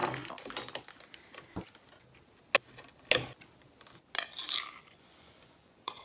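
A table knife clicking and tapping against a ceramic plate as butter is cut into pieces, in a string of separate sharp clinks with a short scrape about four seconds in. Near the end comes a cluster of clinks as the plate is tipped and scraped against a stainless-steel mixing bowl.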